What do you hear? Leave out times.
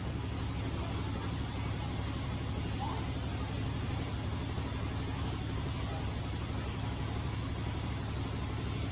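Steady low mechanical hum under an even hiss.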